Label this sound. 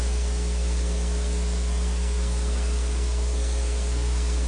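mains hum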